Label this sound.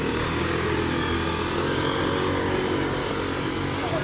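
engine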